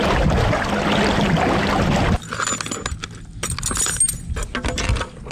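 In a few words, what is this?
tackle box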